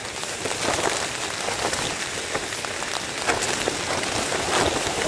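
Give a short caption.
Wind buffeting a tent, heard from inside: a steady rush with the tent fabric rattling in scattered, irregular sharp crackles.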